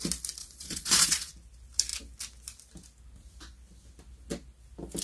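Clear protective plastic film being peeled off an acrylic diamond-painting piece, crackling and crinkling in short bursts, loudest about a second in. After that come fainter clicks and crinkles as the film is handled. The film is stuck on firmly.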